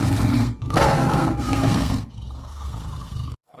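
Tiger roaring: two loud roars in the first two seconds, then a quieter tail that stops abruptly about three and a half seconds in.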